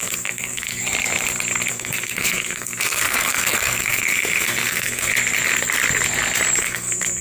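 Clear plastic packaging bag crinkling and rustling as a phone holder is lifted out of a cardboard box and handled. The crinkling gets louder about three seconds in.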